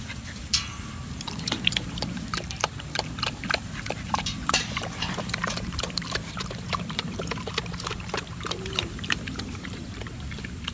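American Bully puppies playing and wrestling in grass: low grunting and growling with many small scuffling clicks.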